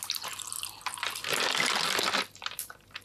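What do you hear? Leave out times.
Ice cubes crunching and clinking in a stainless steel tray as glass pudding cups are pressed in and water is poured over the ice, in two long stretches with a couple of sharper knocks after them.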